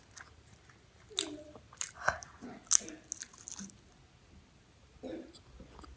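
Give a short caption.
Biting and chewing of a fried samosa, the crisp pastry crackling in irregular bursts between wetter chewing sounds.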